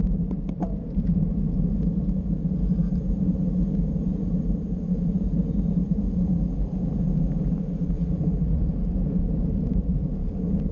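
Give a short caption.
Steady low rumble of wind and road noise from a bicycle ridden at race speed.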